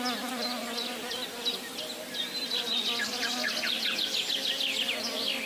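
A flying insect such as a bee or fly buzzing steadily, its low pitch wavering slightly. Over it come quick high twittering chirps, densest from about three to five seconds in.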